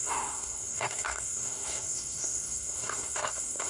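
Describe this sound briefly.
Steady high-pitched chorus of crickets or similar insects. Over it comes a scatter of sharp knocks and clatters.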